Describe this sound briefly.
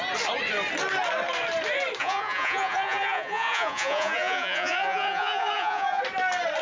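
Spectators' voices shouting and calling, many overlapping.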